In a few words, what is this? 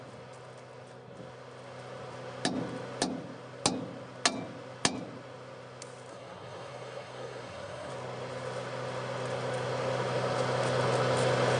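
welder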